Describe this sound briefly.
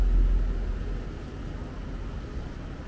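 Wind buffeting the microphone.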